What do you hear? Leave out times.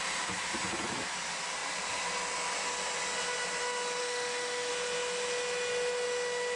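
A random orbit sander with a dust-extraction hose attached runs steadily against a wooden chopping board.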